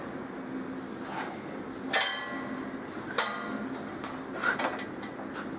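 Wire mesh welding machine running with a steady hum. It gives two sharp metallic clanks that ring on, about two and three and a half seconds in, with lighter clicks between.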